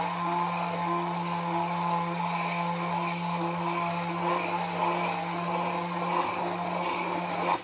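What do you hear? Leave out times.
Hand-held immersion blender running steadily in a tall plastic beaker, emulsifying eggs, lemon and sunflower oil into thick mayonnaise.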